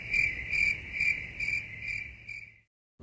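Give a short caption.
Insect chirping.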